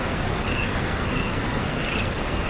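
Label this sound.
insect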